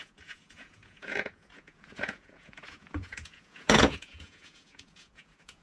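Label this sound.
drill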